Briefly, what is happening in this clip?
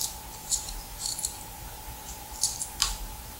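Small kitchen knife cutting tomato held between the fingers: faint, short, clicking snips, about seven of them, unevenly spaced.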